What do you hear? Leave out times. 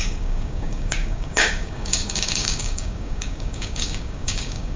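3D-printed plastic crossbow magazine parts handled and set down on a wooden workbench: scattered clicks and knocks.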